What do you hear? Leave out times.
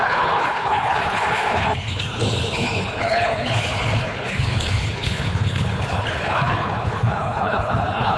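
Handball bouncing and thudding on a sports-hall court during play, with players' and spectators' shouts and calls, in a large hall.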